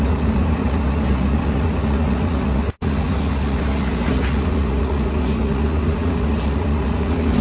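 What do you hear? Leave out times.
Scania OmniCity double-decker bus heard from inside the upper deck: a steady diesel engine hum with road noise as the bus drives along.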